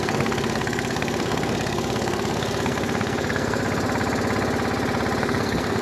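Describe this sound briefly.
Engine of a pompong fishing boat running steadily, at an even pitch throughout.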